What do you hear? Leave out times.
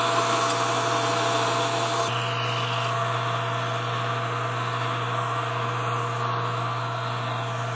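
Metal lathe running steadily while an insert cutting tool turns down the outside of a metal nozzle body, a constant motor hum with cutting noise.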